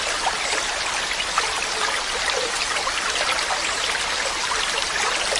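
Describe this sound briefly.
Stream running steadily, a continuous babble of flowing water with small splashes and trickles.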